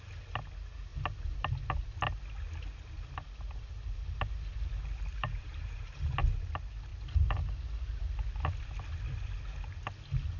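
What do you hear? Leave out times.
Water moving around a small aluminium boat: a steady low rumble with irregular sharp ticks and knocks scattered through, several clustered together at times.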